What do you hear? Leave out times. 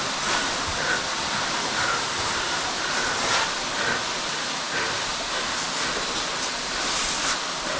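Underground waterfall rushing steadily, an even wash of falling water that fills the cave, with a few faint clicks and knocks now and then.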